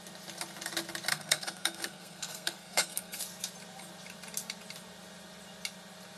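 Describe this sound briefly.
Small irregular clicks and taps of pliers and fingers working the plastic and metal parts on the back of a Fiat 128 instrument cluster.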